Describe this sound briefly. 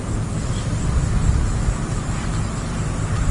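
Muffled hoofbeats of a horse trotting in a sand arena, under a steady low rumble, with faint insects chirping.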